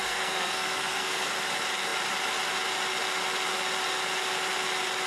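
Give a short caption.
SilverCrest SSM 180 A1 smoothie maker's motor running at speed with an empty jar, unloaded: a steady whine over a rushing whir.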